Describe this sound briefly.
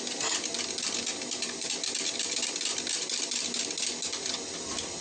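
A broken wire whisk beating porridge in a bowl: a few separate clicks.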